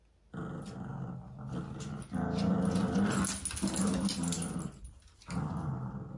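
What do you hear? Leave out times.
Cavalier King Charles Spaniels play-growling during a tug-of-war over a plush toy.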